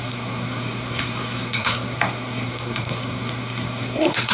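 Sticky-rice pancake and beaten egg sizzling gently in a frying pan over medium-low heat, with a few light clicks of a metal spoon against the pan as egg is spooned over the top.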